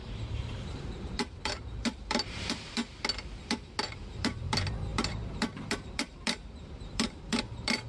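Hammer tapping on the steel parts of a truck differential carrier: a fast, uneven run of sharp metallic strikes, about three a second, beginning about a second in. The work is done while fitting the crown wheel into its bearing caps.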